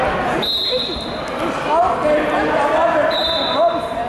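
Two short, high, steady whistle blasts, one just under a second in and a longer one near the end, heard over shouting voices in a wrestling hall.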